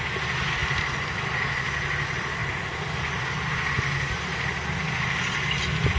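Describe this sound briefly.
Valtra T174's 7.4-litre six-cylinder diesel engine running steadily under load as the tractor pulls a reversible plough, with a steady high whine over the engine note.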